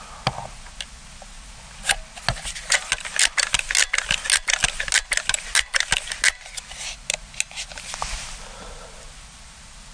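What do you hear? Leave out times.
Crosman 1322 .22 multi-pump pneumatic pistol being worked and charged to six pumps: a run of crisp metallic clicks and clacks from the bolt and pump lever.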